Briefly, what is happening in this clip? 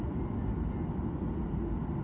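Airliner jet engines running at steady taxi power, heard inside the cabin over the wing: an even, loud rumble with a faint steady whine.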